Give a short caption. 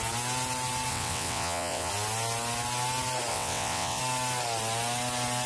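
Large two-stroke chainsaw ripping lengthwise through a squared timber, the engine held at a steady high speed under load.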